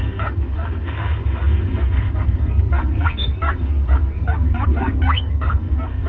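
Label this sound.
small animal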